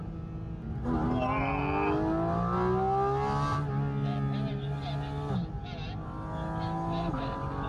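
Porsche 718 Cayman GT4 RS's flat-six engine, whose intake draws air right beside the occupants' ears, heard from inside the car under hard acceleration. Its pitch climbs and then falls sharply at each of about three upshifts.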